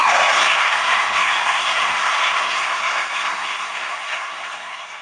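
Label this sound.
applause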